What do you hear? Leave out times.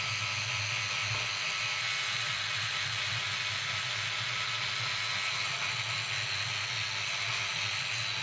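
Sonic Scrubber electric oscillating cleaning brush running with a steady buzz as its bristles scrub a circuit board wet with flux cleaner.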